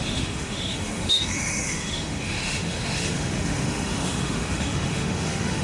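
Steady low road-traffic rumble, with a short click about 1.1 seconds in and a few faint, short high chirps in the first half.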